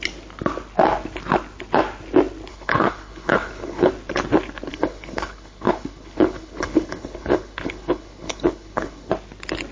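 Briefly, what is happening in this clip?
Close-miked chewing of lumps of edible chalk.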